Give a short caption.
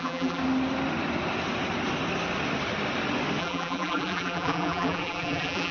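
Heavy traffic crawling in a jam: the diesel engines of trucks and a bus run close by over dense road noise.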